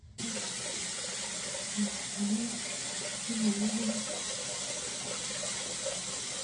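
Water running steadily from a sink tap, switched on suddenly about half a second in, for rinsing off a clay face mask with a washcloth. A few short low hums sound over it.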